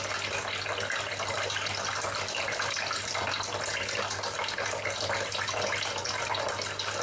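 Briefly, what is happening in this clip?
Homemade tabletop water fountain running: thin streams pour from its spouts and splash steadily into the basin below. A steady low hum sits underneath.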